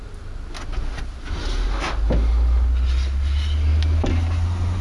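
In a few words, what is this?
camera handling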